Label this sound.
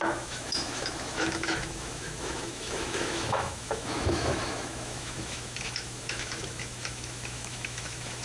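metal hardware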